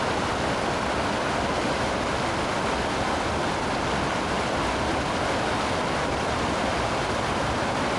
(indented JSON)
{
  "title": "Sanxia River, Sanxia Dist., New Taipei City - The sound of water streams",
  "date": "2012-07-08 07:15:00",
  "description": "The sound of water streams\nSony PCM D50",
  "latitude": "24.93",
  "longitude": "121.37",
  "altitude": "39",
  "timezone": "Asia/Taipei"
}